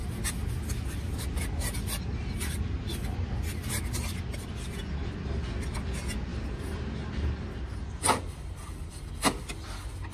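Steel trowel scraping and smoothing wet cement mortar in short strokes against cement, over a steady low rumble. In the second half the trowel digs into mortar in a wheelbarrow, and there are several sharp knocks.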